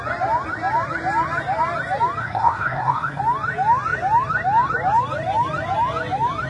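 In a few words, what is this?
siren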